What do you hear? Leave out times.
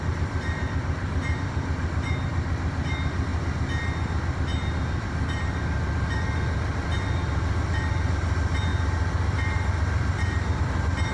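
Norfolk Southern diesel freight locomotives working to pull a double-stack train away from a standstill.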